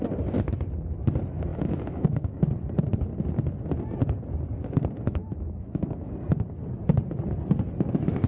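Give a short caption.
Aerial firework shells bursting in quick succession.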